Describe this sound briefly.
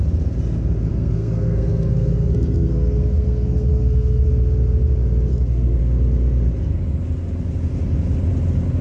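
MAZ-226 bus driving, heard from inside the passenger cabin: a steady engine drone over road rumble.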